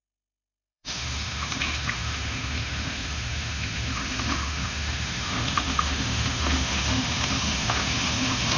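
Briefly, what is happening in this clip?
Steady rush of running water, like a tap running into a sink.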